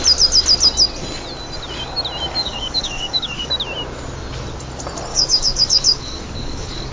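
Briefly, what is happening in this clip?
Small songbirds singing.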